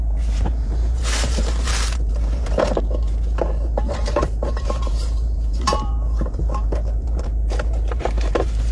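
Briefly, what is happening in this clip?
Car engine idling, heard from inside the cabin as a steady low rumble, with scattered clicks and knocks from inside the car.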